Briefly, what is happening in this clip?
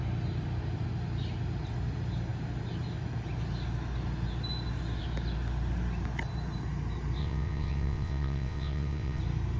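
Steady low rumble and hum of an NJ Transit Arrow III electric multiple-unit train at the station platform, with a few faint bird chirps.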